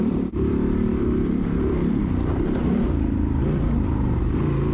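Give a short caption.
Honda Transalp XL750's parallel-twin engine running through a Mivv Dakar exhaust with an Arrow decat pipe, revving up and down as the bike is ridden offroad. Its pitch keeps rising and falling with the throttle.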